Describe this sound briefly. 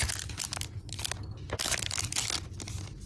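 Foil wrapper of a Pokémon trading card booster pack being handled, torn open and crinkled, with two spells of crackling.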